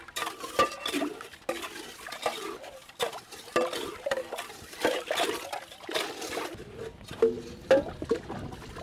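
A metal cup clinking and scraping against a stainless-steel pot while scooping snowmelt water, with water sloshing and splashing. In the last few seconds several sharp knocks each leave the pot ringing briefly.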